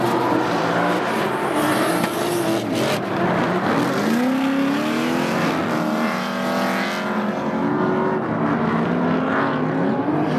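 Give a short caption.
Drift cars' engines revving hard in a tandem drift, pitch swinging up and down over and over as the drivers work the throttle, with tyre screech underneath.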